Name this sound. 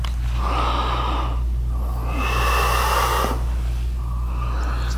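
breathing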